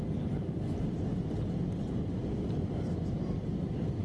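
Steady cabin noise inside an Airbus A319 airliner on approach: engine and airflow rumble, low and even.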